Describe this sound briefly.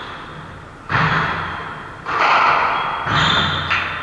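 Squash rally in an echoing court.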